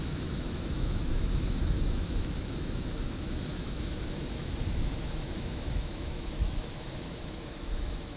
坂里村, Beigan Township - Sound of the waves
In a small temple square, Sound of the waves
福建省 (Fujian), Mainland - Taiwan Border, 13 October 2014, 13:28